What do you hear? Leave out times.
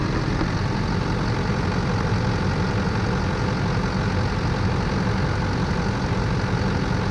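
Pickup truck engine idling steadily.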